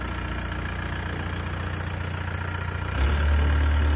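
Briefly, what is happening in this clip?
Engine of a crawler-mounted pile driver rig running steadily as the machine is driven on its tracks by its side-mounted levers.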